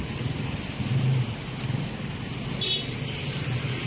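Street traffic: small motorcycle and tricycle engines running close by, their hum swelling and falling as they pass. A brief high-pitched chirp about three seconds in.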